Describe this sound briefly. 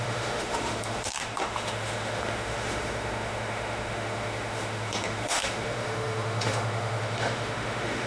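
Paper towel damp with alcohol rubbing over the inside surface of a Technics 1200 turntable's chassis, with a few sharp clicks and knocks from handling. A steady low hum runs underneath.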